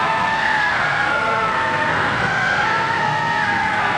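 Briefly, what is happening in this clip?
Several fire engine sirens wailing at once, their overlapping pitches sliding slowly up and down.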